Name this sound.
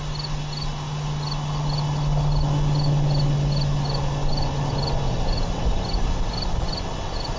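outdoor ambience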